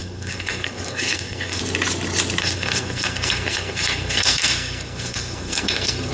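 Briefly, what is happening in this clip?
Scattered small clicks and taps of hands and a small driver taking an accessory mount off a drone frame.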